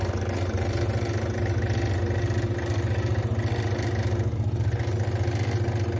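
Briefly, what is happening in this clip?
High-pressure car-wash washer running: its electric motor and plunger pump hum steadily at one even pitch, with light ticking over the top.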